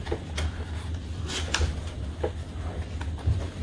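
Cardboard box being handled and its end flap pulled open: a scatter of short scrapes, rustles and taps, over a low steady hum.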